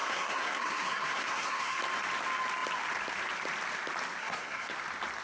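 Theatre audience applauding, with individual claps standing out, slowly dying down. A single steady high tone is held above the clapping for about the first three seconds.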